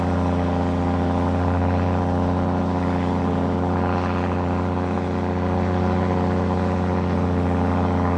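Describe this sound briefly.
Heavy construction machine's diesel engine running steadily at a constant pitch.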